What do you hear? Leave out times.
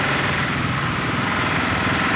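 Busy city street traffic: a steady din of car, truck and motorbike engines passing and idling.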